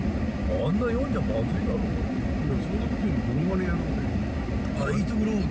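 Mostly speech: a man talking in Japanese inside a car, over the car's steady low cabin hum.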